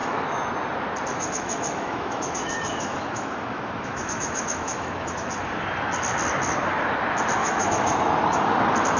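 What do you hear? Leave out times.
Male scarlet-backed flowerpecker calling.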